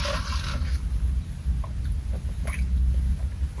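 A drink sipped through a straw, followed by small wet mouth clicks of chewing and swallowing, over a steady low rumble.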